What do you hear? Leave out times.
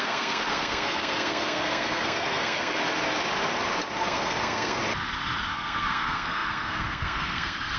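John Deere farm machinery at field work: a heavy diesel engine running under load with a steady rush of working noise. The sound changes abruptly several times, as from one shot of the machines to the next.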